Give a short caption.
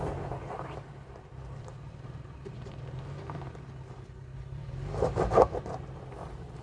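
Toyota 4Runner engine running at low revs as the SUV crawls over rocks, with tyres crunching and scraping on rock and gravel.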